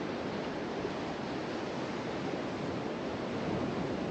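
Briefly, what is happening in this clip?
Atlantic surf washing onto the shore: a continuous rush of water that swells and eases slightly in loudness.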